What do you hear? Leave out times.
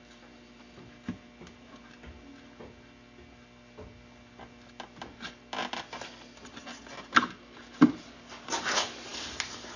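Backrest bracket being set on, shifted and lifted off a motorcycle's rear fender by hand: scattered light knocks and rubbing.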